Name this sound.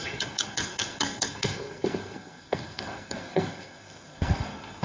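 whisk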